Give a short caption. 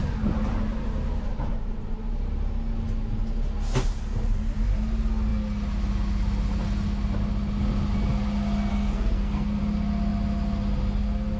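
Cab interior of a 2018 Dennis Eagle Elite 6 refuse lorry: the diesel engine runs with a steady low drone, and a few sharp clicks and knocks come from the cab now and then.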